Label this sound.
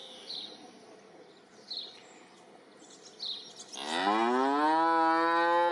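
cow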